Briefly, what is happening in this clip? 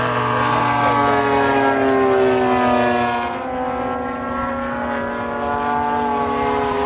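Two 50cc two-stroke gas engines on large radio-control aerobatic planes buzzing overhead together. Their pitches rise and fall as the planes pass and change throttle, and they swell louder and fade back several times.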